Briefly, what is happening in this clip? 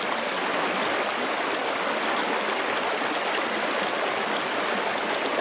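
Shallow stream running over rocks: a steady, even rush of water with no lulls.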